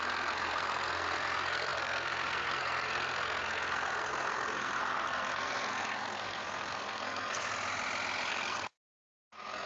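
Blue Bird bus engine idling steadily. The sound cuts out completely for about half a second near the end.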